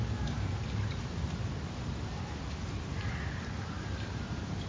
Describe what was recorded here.
Panke, Berlin - at Panke waterside (small stream), children, crows. [I used the Hi-MD-recorder Sony MZ-NH900 with external microphone Beyerdynamic MCE 82]